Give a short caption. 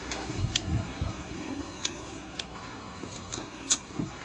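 Family eating at a table: chewing on bony fried frog and field rat, with irregular sharp clicks of chopsticks and spoons against stainless steel bowls.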